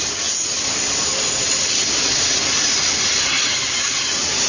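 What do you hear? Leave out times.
Double-stack intermodal freight cars rolling past at speed, with a steady rumble and rattle of steel wheels on rail.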